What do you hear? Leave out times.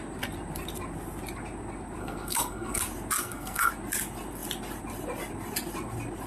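Crisp fried puri shells cracking.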